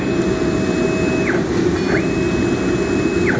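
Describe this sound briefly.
Industrial machine running with a steady hum.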